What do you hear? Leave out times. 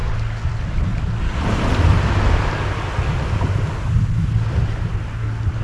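Wind buffeting the microphone over shallow sea water lapping at the shore. There is a constant low rumble.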